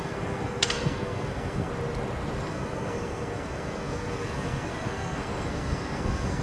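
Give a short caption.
Steady drone of industrial machinery with a constant low hum, overlaid by wind rumbling on the microphone.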